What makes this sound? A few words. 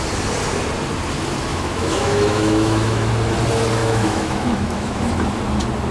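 road traffic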